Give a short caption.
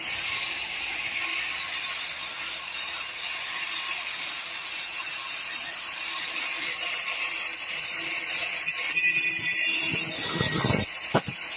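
Angle grinder with a thin cutting disc running at speed with a high whine, cutting a shape out of a taped-over letterbox flap. It grates loudly each time the disc bites into the metal.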